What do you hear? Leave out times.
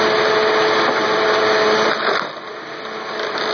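Tracked excavator running a hydraulic splitting grapple that crushes and splits log rounds: steady diesel engine noise with a hydraulic whine that rises and falls as the grapple works, and a few sharp cracks of wood.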